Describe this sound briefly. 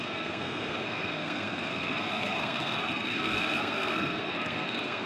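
F-35B Lightning II jet engines running at ground idle: a steady rushing noise with a high whine.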